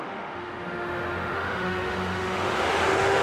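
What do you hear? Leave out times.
Electric passenger trains running past on the main-line tracks: a continuous loud rumble and rush of steel wheels on rail.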